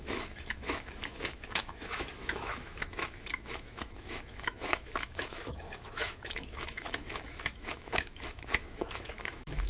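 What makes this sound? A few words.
chewing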